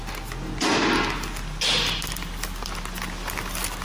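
Clear plastic zip-top bags of line plugs and caps being handled: one loud thump about a second in, a lighter knock a second later, then faint crinkles and clicks.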